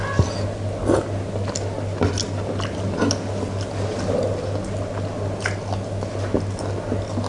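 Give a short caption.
Close-miked eating with the fingers: many sharp wet clicks and smacks of chewing fish and rice, and fingers squishing curry and rice on a paper plate, over a steady low hum.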